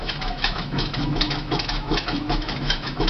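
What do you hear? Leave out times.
A rough collie shifting on the floor as it lies down and rolls onto its back.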